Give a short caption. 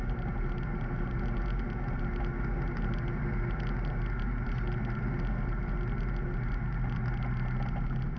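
2019 Can-Am Maverick Trail 800 side-by-side's Rotax V-twin engine running steadily while driving on a trail, its note holding a fairly even pitch with small rises and falls.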